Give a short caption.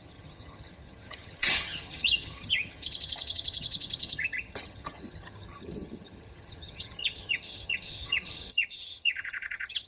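Small songbirds chirping and trilling in repeated quick phrases.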